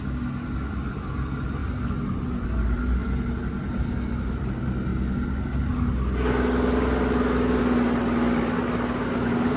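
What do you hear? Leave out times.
Toyota Land Cruiser driving off-road, heard from inside the cabin: engine and drivetrain running with a low rumble that swells and eases.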